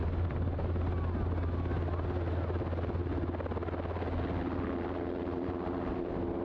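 NH90 helicopter running at lift-off power as it rises off the grass into a low hover, a steady, loud rotor beat. From about halfway a steady whine of several tones joins it.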